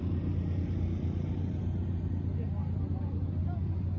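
A steady, loud low engine drone runs throughout, with faint voices of people in the background.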